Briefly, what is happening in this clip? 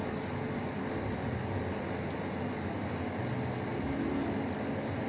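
Steady low rumble and hum of background room noise.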